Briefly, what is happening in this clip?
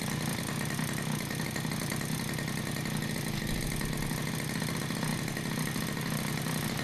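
Small brush-cutter engine fitted with a mini chainsaw carburettor, running steadily at an even speed. It is running normally on the swapped-in carburettor.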